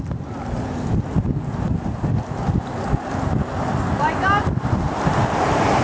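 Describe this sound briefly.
Wind buffeting the microphone of a camera on a moving bicycle: a loud, continuous rumble with no break.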